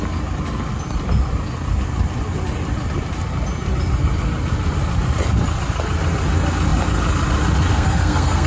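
Minibus engine idling steadily, heard at close range as a low rumble.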